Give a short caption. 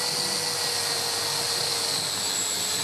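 Bosch plunge-cut circular saw running on a guide rail and cutting through multiplex plywood, a steady high whine from the motor and blade, with a dust extractor drawing through its hose.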